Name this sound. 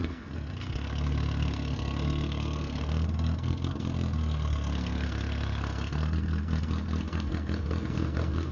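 car engine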